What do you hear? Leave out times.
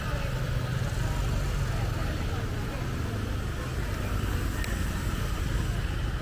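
Busy street ambience.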